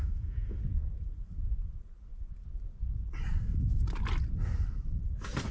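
A steady low rumble, with a few short scuffing, crunching sounds in the second half.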